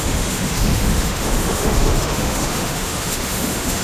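Muffled rumbling and rustling from a phone's microphone being rubbed and jostled against satin clothing, with a few faint clicks.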